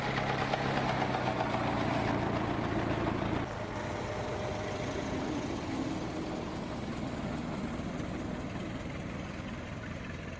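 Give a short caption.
Vintage Ford Model T four-cylinder engines running as the cars drive slowly past, growing louder as the lead car nears.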